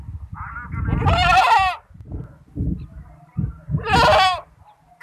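Goat bleating loudly twice: a long wavering call about half a second in and a shorter one about three and a half seconds in, with a low rumbling noise underneath.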